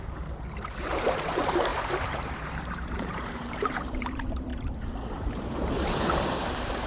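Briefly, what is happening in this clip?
Sea water sloshing and lapping right at the surface.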